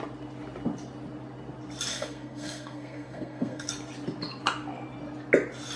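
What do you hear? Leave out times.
Light clinks and knocks of tableware, with a few brief squirting noises, as two bottles of clear school glue are squeezed into a mixing bowl. A steady low hum runs underneath.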